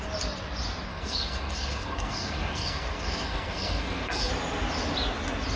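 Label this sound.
ambience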